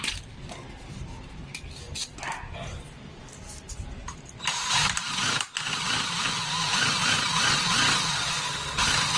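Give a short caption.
Cordless drill spinning a motorcycle engine valve against hand-held sandpaper to scour off carbon.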